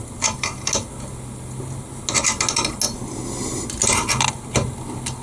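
Light metallic clicks and taps of two open-ended spanners on a Prusa i3 MK3S hot end: a 16 mm spanner holds the heater block while a 7 mm spanner works the nozzle loose. The clicks are scattered and bunch up around the middle, over a faint steady hum.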